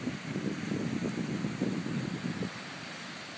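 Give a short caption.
Steady hiss of surf and wind on an open sandy seashore.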